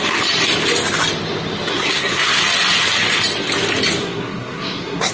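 Roasted black peppercorns poured from a pan into a steel bowl of dried red chillies, rattling and clinking against the metal in two pours. A single sharp click comes near the end.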